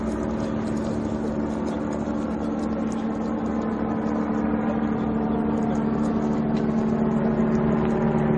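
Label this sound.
engine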